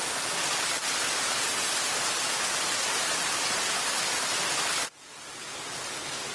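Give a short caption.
Rushing water, an even hiss across the whole range.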